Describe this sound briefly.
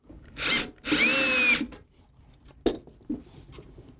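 Cordless drill/driver driving sheet metal screws into a metal weather shield.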